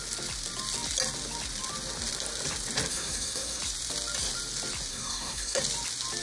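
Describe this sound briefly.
Metal spoon stirring and scraping rice and mixed vegetables in a nonstick sauté pan, with sharp clinks of the spoon against the pan now and then over a sizzle from the hot pan.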